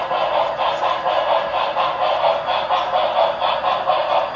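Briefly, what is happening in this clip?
HO scale model train running along the track, its small wheels and motor making a steady, rapid rattling clatter.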